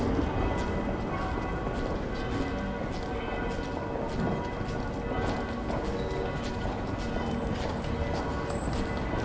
Náměstí Plzeň, Česká republika - Zvukové panoráma náměstí a interiér chrámu
V chrámu sv. Bartoloměje, na věži a na náměstí.
Plzeň, Czech Republic, 27 February 2014